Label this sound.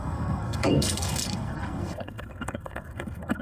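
ratchet wrench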